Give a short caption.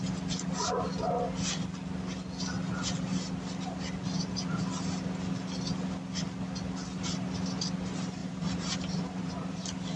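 Fabric scissors clipping notches into the seam allowance of a fabric piece: a faint, irregular run of small snips over a steady low hum.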